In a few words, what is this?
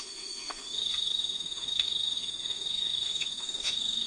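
cricket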